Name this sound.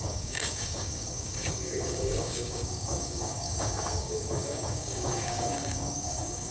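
scissors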